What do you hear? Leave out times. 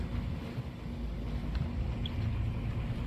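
Fishing boat under way: its engine gives a steady low rumble with a constant hum, mixed with wind and water rushing past the hull.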